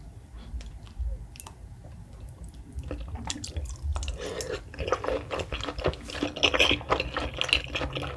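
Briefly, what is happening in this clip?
Close-miked wet chewing of raw salmon sashimi: soft squishy mouth sounds with many small wet clicks and smacks.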